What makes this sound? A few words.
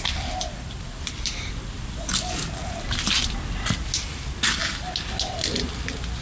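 bird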